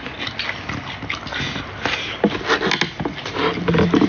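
Close-up eating sounds: chewing, with many small, sharp wet clicks of mouth and fingers as rice and vegetables are eaten by hand. A brief low hum near the end.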